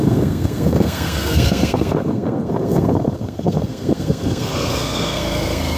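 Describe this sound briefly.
Motorcycle engine running with road and wind noise while riding.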